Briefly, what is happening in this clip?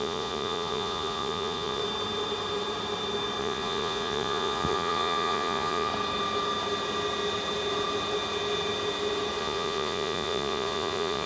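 CNC lathe running with a steady mechanical whine from its spindle drive while a turning tool cuts a steel bar held between chuck and tailstock centre.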